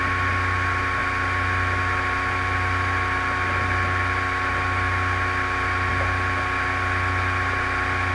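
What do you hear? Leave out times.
Steady electrical hum and hiss: several fixed tones over a low hum that pulses evenly, with nothing else happening.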